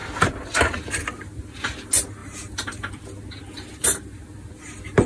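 Plastic housing of a Makita DDF453 cordless drill being handled and split open: scattered small clicks and knocks, with sharper clicks about two seconds in and about four seconds in, and a short cluster of knocks near the end.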